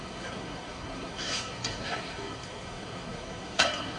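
Aluminum sand-casting flask being handled on the molding bench: a soft knock about one and a half seconds in, then a sharp metallic clank near the end.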